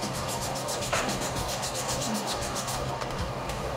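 2000-grit sandpaper rubbed quickly back and forth over a carbon fiber drone-frame arm in fast, even scratching strokes that stop about three seconds in. This is the fine finishing sand that blends in a super-glued delamination repair.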